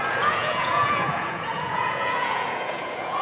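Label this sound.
volleyball game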